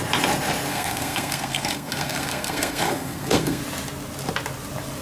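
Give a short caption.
Bread knife sawing down through a home-baked loaf held in a slicing guide, with quick, even back-and-forth strokes.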